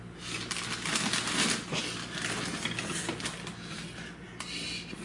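Objects being handled and rummaged on a kitchen counter: a rapid, irregular clatter of clicks and rustles starting about half a second in, over a low steady hum.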